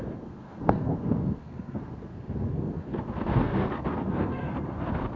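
Wind buffeting the microphone in gusts, with a single sharp click about half a second in and a louder gusty stretch past the middle.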